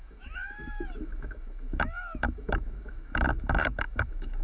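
Fishing reel drag whining in short rising-and-falling pulls as a hooked blackfin tuna takes line. Sharp knocks and clatter on the kayak, loudest about three and a half seconds in.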